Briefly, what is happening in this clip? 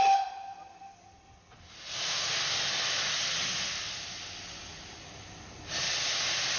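Steam whistle of the British Railways Western Region 1500 class pannier tank No. 1501, sounded briefly. A long, loud hiss of steam follows, escaping at the front end where the cylinder drain cocks are open as the engine starts away.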